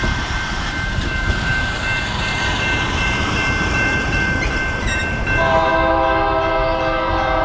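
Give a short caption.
Horn of a GE C44-9W diesel locomotive blowing long blasts for a grade crossing.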